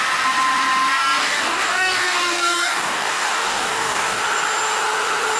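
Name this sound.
router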